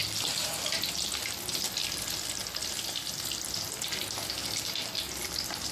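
Potato snack deep-frying in hot oil in a steel kadai on high heat, early in the fry: a steady sizzle with many small, sharp crackles.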